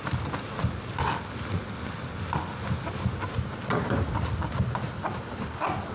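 Chef's knife chopping on a cutting board: scattered knocks that come sharper and closer together in the second half. Under them is a faint steady sizzle of food frying in pans.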